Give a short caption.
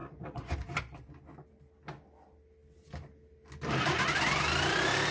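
Black & Decker jigsaw cutting through a cabinet shelf.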